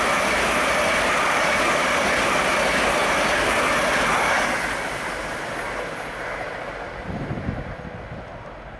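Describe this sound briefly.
A Great Western Railway Hitachi Intercity Express train passes close at speed, a loud, steady rush of wheels on rail and air.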